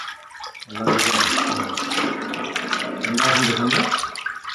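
Water splashing as a fish is held and let go in shallow water, thrashing as it swims off, with a person talking over it.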